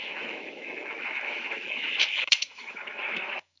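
Steady rushing noise of skiing, skis sliding over snow with wind on the skier's camera microphone, with a sharp click about two and a half seconds in. It cuts off suddenly shortly before the end.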